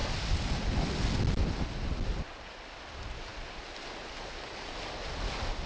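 Storm wind buffeting the microphone over the noise of breaking sea surf. The wind rumble drops sharply about two seconds in, then builds again near the end.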